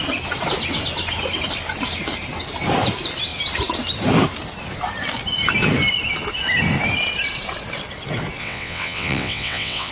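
Birds chirping in a countryside ambience, with soft low thuds now and then.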